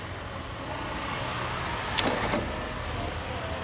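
Steady low rumble of road traffic, with a short clatter of two or three sharp knocks a little past two seconds in.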